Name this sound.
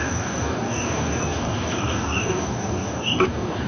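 insect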